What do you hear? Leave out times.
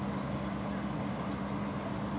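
Steady low drone of an engine or motor running at idle, unchanging throughout.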